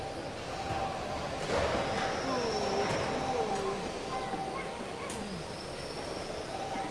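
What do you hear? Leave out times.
Electric GT12 1/12-scale RC pan cars racing on a carpet track, their motors whining up and down as they pass, against a steady reverberant hall noise.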